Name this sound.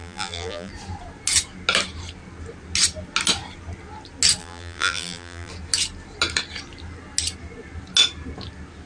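spoon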